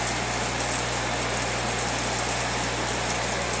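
Saltwater aquarium's filtration and protein skimmer running: a steady low electric hum under a constant even hiss.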